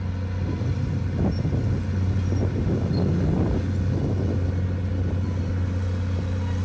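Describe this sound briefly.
Diesel engine of heavy earthmoving machinery running steadily with a deep hum.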